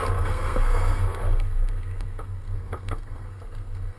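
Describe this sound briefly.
BMW 335d driving on snow, with strong low wind buffeting on an outside-mounted microphone over tyre and road noise.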